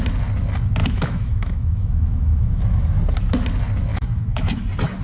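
Skateboard wheels rolling on concrete with a steady low rumble, broken by several sharp clacks as the board pops, hits and slides along a concrete ledge.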